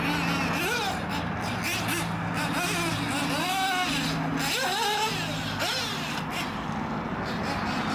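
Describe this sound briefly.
Kyosho MP10 1/8-scale nitro buggy's engine revving up and easing off again and again as it laps a dirt track.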